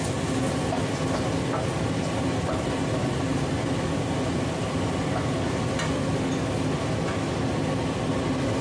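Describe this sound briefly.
Garlic frying in oil in a wok, a steady sizzle over a constant low hum.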